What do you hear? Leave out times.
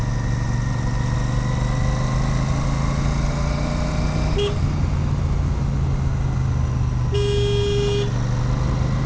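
Royal Enfield Super Meteor 650's parallel-twin engine running steadily at cruising speed, its pitch drifting slowly up and down with the throttle.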